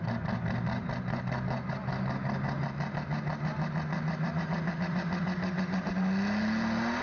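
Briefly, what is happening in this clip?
Pulling tractor's diesel engine idling with a fast, even pulse.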